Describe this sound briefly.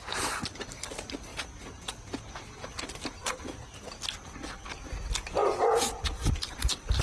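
Close-up chewing and crunching of someone eating, with many small clicks throughout.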